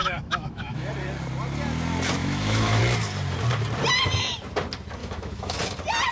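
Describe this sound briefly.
An engine revving.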